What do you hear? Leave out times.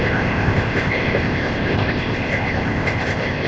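A locomotive-hauled passenger train's coaches rolling past at close range, the wheels running over the rails with a steady rumble and a thin, steady high-pitched ringing tone.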